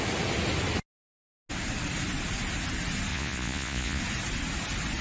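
Rushing floodwater: a steady, heavy rush of a muddy torrent. It drops out to silence for about half a second about a second in, then a similar steady rush of water pouring over a road resumes.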